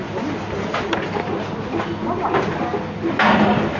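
Shop background of faint voices, with one sudden loud bump about three and a half seconds in, the sound of the phone being knocked against goods on the rack.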